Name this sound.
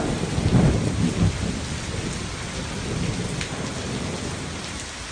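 thunderstorm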